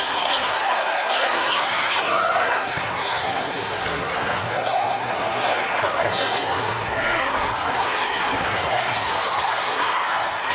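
Basketball game sound in a gym: the ball bouncing on the hardwood floor in repeated low thumps, with players' and spectators' voices echoing in the hall.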